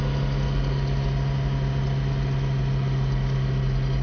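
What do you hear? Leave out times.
Steady engine hum and road noise heard from inside the cab of a moving vehicle.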